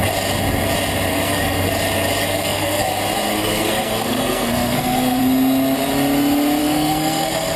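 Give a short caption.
Race pickup truck's engine heard from inside the cab, running hard under racing load over steady road and wind noise.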